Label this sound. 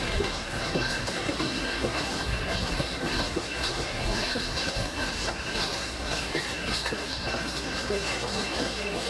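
freight train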